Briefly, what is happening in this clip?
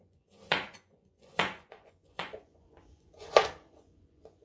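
Kitchen knife chopping on a cutting board.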